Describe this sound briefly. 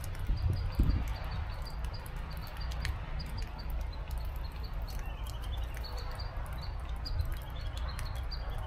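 Small forest birds calling.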